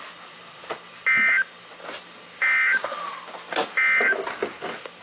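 Midland NOAA weather radio sending the EAS end-of-message code: three short bursts of buzzy two-pitch data tones, about 1.4 seconds apart, marking the end of the severe thunderstorm warning. A few sharp clicks fall between the bursts.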